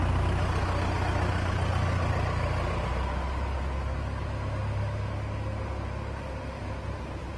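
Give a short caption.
Truck engine idling steadily with a low rumble.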